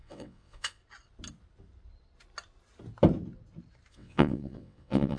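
Irregular metallic clicks and knocks of slip-joint pliers gripping and turning the fitting on a hydraulic oil-drain hose to loosen it, about ten sharp strikes spread unevenly.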